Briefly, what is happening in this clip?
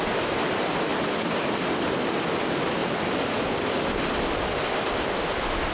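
Steady rush of a mountain river's current and rapids, with occasional low thumps of wind on the microphone.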